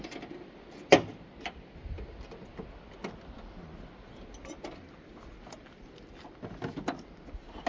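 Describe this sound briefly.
Scattered sharp metal clicks and clinks of hand tools working on a car battery's hold-down.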